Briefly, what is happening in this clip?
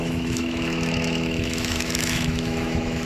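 A steady engine hum, a motor running at an even speed.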